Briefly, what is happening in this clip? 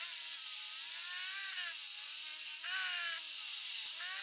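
Disc sander grinding the curved edge of plywood pieces, with a whine that rises and falls as the wood is worked against the disc.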